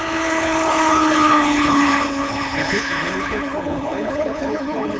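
Radio-controlled model speedboat running flat out across a lake, its high-pitched motor note getting louder to a peak about one and a half seconds in and then dropping slightly in pitch as it passes, after which the note wavers up and down.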